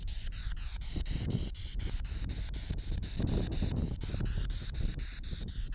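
Spirit box radio scanner sweeping through stations: chopped static that clicks over about six times a second, with strong wind buffeting the microphone.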